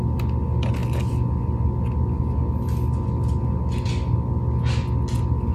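A steady low electrical-sounding hum with a constant higher tone over it, and scattered soft clicks and rustles of small items being handled.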